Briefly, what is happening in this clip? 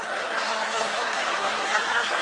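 Audience laughing at a comedy punchline, a dense crowd noise that swells steadily louder.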